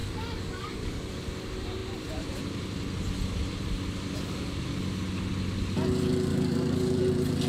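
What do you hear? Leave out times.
A motor running with a steady hum of several tones.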